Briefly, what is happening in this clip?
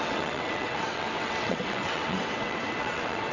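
Steady mechanical din from a double-colour EVA foaming press running, with a faint steady whine and a couple of sharp clicks.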